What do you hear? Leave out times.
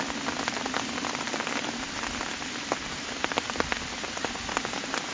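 Steady rain falling on leaves and undergrowth, with many single drops standing out as sharp ticks.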